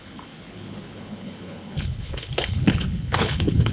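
Footsteps of someone walking, starting about two seconds in as irregular knocks over a low rumble.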